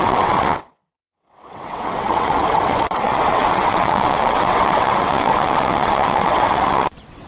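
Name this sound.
stream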